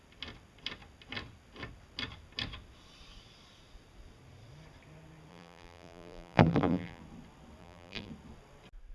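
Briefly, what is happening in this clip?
A long wooden pole knocking inside a homemade boat hull.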